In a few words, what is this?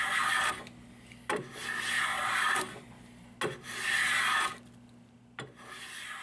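hand plane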